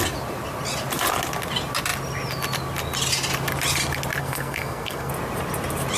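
A Steller's jay rummaging in a stainless steel bowl of in-shell peanuts: shells clicking and rattling against the metal and each other, and its claws on the bowl rim. There are many sharp clicks, with short noisy flurries about a second in and near the end.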